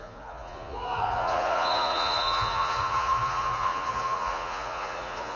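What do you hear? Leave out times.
Live high school basketball game sound in a gym: a ball bouncing on the hardwood court and a crowd chattering.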